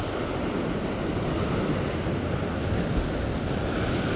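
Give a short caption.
Rough sea surging and breaking white over the rocks, a continuous wash of surf that swells and eases with the waves, with wind buffeting the microphone.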